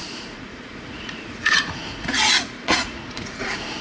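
Kitchen knife scraping across a cutting board in a few short strokes, with one sharp tap about three seconds in, pushing minced shallots around.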